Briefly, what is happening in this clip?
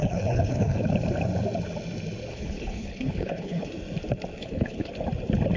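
Underwater noise recorded by a GoPro in its waterproof housing.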